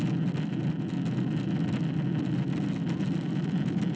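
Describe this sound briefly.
Steady cabin noise inside a Boeing 777-200 climbing after takeoff: a deep, even drone of its GE90 turbofan engines mixed with rushing airflow, loud and unbroken.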